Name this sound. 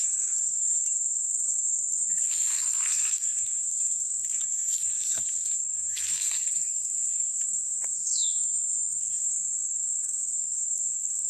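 insects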